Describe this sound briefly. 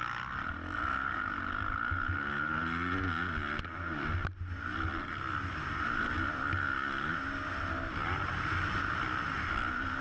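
Motocross dirt bike engine revving up and down again and again through the gears, heard from a helmet camera.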